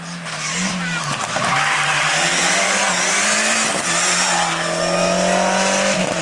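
A Ford Escort rally car's engine running hard as the car passes close by at speed, with a rush of noise as it goes past about two seconds in, then pulling away up the road. The engine pitch rises and falls with the revs.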